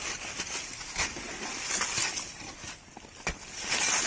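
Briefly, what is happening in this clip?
Digging by hand in hard, dry soil: scattered scrapes and knocks of a tool against the earth.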